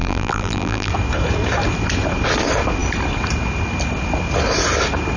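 Close-miked wet chewing and lip-smacking of a person eating saucy braised fish, with many small clicks and two longer, louder wet mouth noises, one near the middle and one near the end. A faint steady high whine sits underneath.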